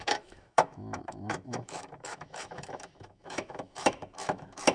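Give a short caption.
Hand socket ratchet clicking in quick irregular runs as bracket bolts are wound in.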